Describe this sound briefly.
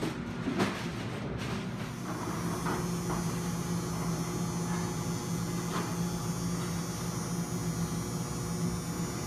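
A steady mechanical hum with a few faint clicks and knocks.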